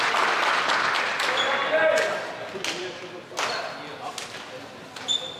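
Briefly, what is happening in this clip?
Indoor floorball game: players calling out, sticks knocking the ball and short high squeaks on the hall floor.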